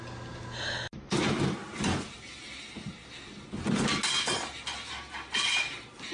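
Plastic trash can and its lid knocking and clattering as a cat climbs in and out through the top. The knocks start about half a second in and come as a run of separate knocks over several seconds.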